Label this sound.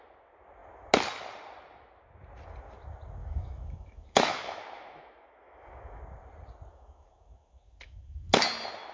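revolver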